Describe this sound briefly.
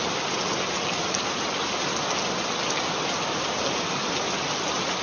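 Steady rain falling, an even hiss made of many small drop impacts that holds at the same strength throughout.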